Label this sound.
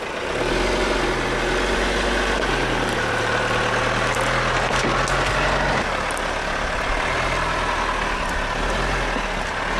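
SUV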